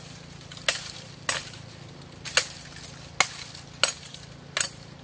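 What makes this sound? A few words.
machete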